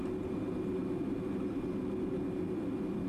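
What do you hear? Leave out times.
Steady cabin noise inside a Boeing 767-300 taxiing on the ground: its twin jet engines run at low taxi power, giving a low, even hum with a thin steady whine over it.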